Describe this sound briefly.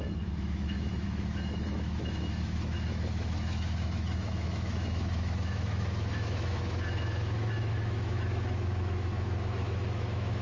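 Diesel freight train passing close by.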